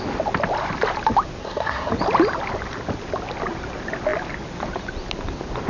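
Water slapping and splashing against an inflatable PVC boat rocked by the wake of a passing motorboat, with irregular short knocks and brief squeaks from the boat's rubber hull.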